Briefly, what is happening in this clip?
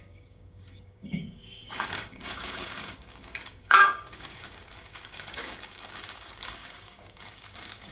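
A new hermetic refrigerator compressor being handled: a few knocks and clinks against its steel shell and mounting plate.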